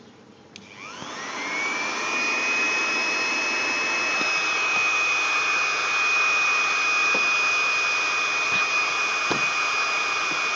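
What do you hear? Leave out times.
Heat gun's fan motor running with a hiss of air blowing into a rubber glove.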